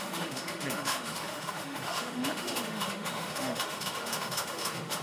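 Hand pepper mill being twisted, a fast run of ratcheting grinding clicks.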